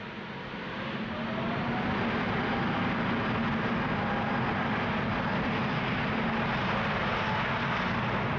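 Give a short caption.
Airbus A350-900's two Rolls-Royce Trent XWB turbofans running at high thrust as the airliner rolls down the runway.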